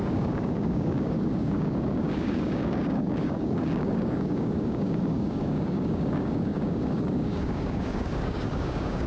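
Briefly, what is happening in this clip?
Onboard riding sound of a Honda CBR250RR's parallel-twin engine on its stock exhaust, cruising at highway speed under heavy wind rush on the microphone.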